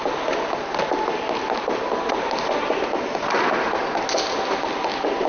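Quick, light footfalls of a netball player hopping double-footed through an agility ladder on a wooden sports-hall floor, several quick taps a second. About three and a half seconds in there is one louder slap as a passed netball is caught.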